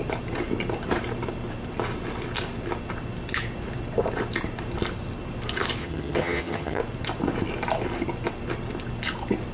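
Close-miked crunching of a hard-shell taco being bitten and chewed: many short, irregular crunches of the fried corn shell.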